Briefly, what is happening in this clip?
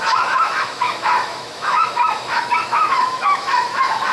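An animal calling over and over in quick runs of short calls.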